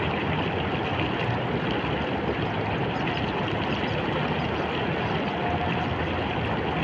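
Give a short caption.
Shallow river flowing over stones and gravel, a steady rush of water.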